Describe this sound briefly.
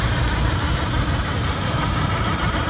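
Redcat Gen8 Scout II RC crawler's Hobbywing brushless motor and drivetrain whirring steadily as the truck crawls slowly up a wooden plank.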